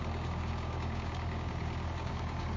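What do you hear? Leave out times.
Tractor engine running steadily at a low, even pitch.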